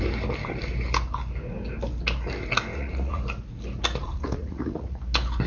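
Close-miked chewing of fried chicken, with scattered sharp crunches of the crispy coating, over a low steady refrigerator hum.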